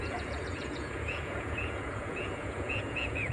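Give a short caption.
Small birds chirping.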